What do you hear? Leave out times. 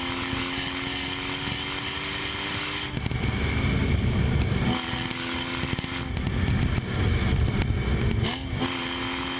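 Porsche Cayman GT4's naturally aspirated 3.8-litre flat-six under hard acceleration, the engine note climbing in pitch through each gear and dropping back at each of several upshifts.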